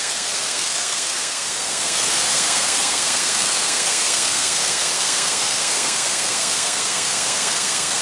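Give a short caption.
Waterfall pouring over mossy travertine rock.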